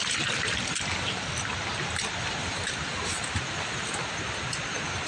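Steady hiss of rain, broken by scattered sharp ticks.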